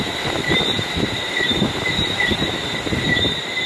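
Low, rolling rumble of distant thunder continuing after a lightning strike, slightly quieter than just before. Behind it, a high chirp of night creatures repeats evenly, about twice a second.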